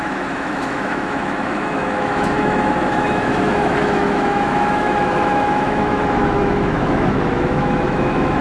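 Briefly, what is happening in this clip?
Diesel engines of heavy road-building machines, a motor grader and a LiuGong single-drum road roller, running steadily as they work a dirt road bed.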